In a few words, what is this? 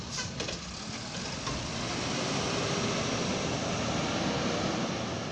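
garbage truck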